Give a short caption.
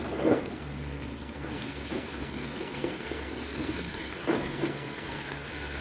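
Raw meat pieces sizzling in hot oil and fried onions in an aluminium pot.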